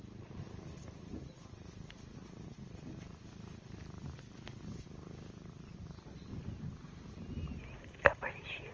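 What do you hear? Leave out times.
Domestic cat purring steadily, close to the microphone, while being stroked.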